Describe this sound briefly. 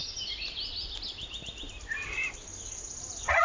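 Domestic turkeys gobbling, with high chirping calls in between.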